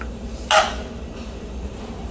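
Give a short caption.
Metal tongs clacking and scraping against a frying pan while picking up cooked chicken pieces.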